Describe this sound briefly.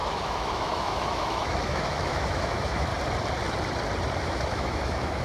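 Water rushing steadily over low stepped concrete weirs in a riverwalk channel.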